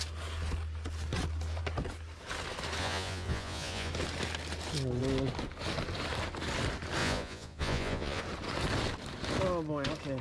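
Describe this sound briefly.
Gloved hands rummaging through a cardboard box of loose papers: paper and cardboard rustling and crinkling.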